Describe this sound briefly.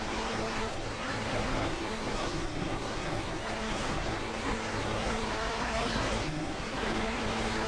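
Loud, steady rush of falling water.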